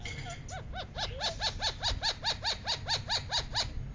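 Indian ringneck parakeet giving a rapid run of short, identical calls, about six a second, growing louder as it goes.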